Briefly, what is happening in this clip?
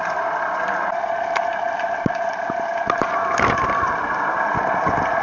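Underwater sound from a camera on a rubber-jig (tai-rubber) rig.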